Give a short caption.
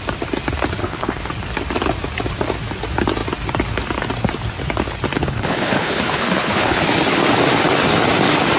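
Rain falling.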